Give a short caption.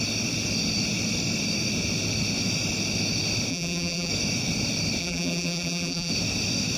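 Steady night chorus of insects, several high-pitched droning tones layered together, one with a faint regular pulse, over a low steady rumble.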